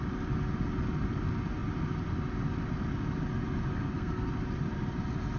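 A small electric motor in the airbrushing setup running steadily: a constant low drone with a faint steady hum on top.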